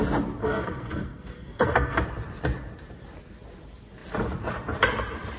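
Bicycle seat post and seat clamp being handled while the saddle is fitted: a few short bursts of rubbing and scraping with sharp clicks, as the post slides in the seat tube and the clamp is worked.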